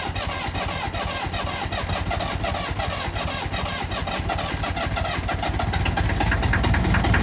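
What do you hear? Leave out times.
Old diesel forklift engine cranking over at length on a weak battery, its glow plug heated by jumper cables wired straight to the battery.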